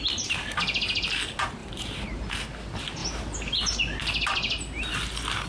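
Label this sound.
bird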